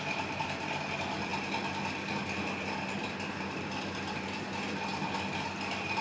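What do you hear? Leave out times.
Electric sewing machine running steadily, its needle mechanism clattering rapidly over the motor's hum.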